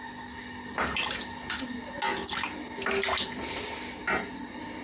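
Wooden spoon stirring diced potatoes and carrots in water in a stainless steel pot: water sloshing, with several sharp knocks as the spoon hits the side of the pot.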